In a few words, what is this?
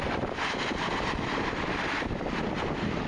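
wind and surf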